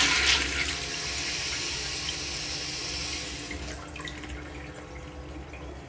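Tail end of a urinal flushometer flush: water runs into the bowl, tapers off and stops about three and a half seconds in. The valve, just refitted with a smaller 1.0-gallon diaphragm and a new cap, closes without a water-hammer bang.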